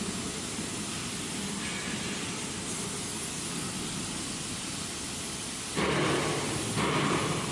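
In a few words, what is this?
gas torch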